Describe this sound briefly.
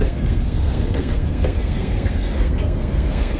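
Freight train of open-top gondola wagons rolling slowly past close by: a steady rumble of wheels on rail, with occasional clacks as wheelsets cross rail joints.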